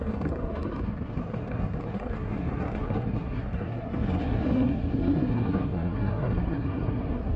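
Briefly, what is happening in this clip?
Dirt bike engine running under way on a dirt trail, its note rising and falling as the throttle opens and closes.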